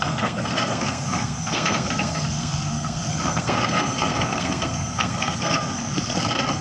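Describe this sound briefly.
Caterpillar 320 excavator with a log grapple, its diesel engine and hydraulics running steadily while the grapple strips bark from logs, giving repeated cracks, knocks and scrapes.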